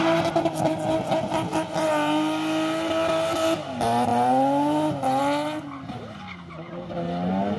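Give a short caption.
Car engine held at high, steady revs while the car spins its rear wheels in doughnuts, with tyre squeal.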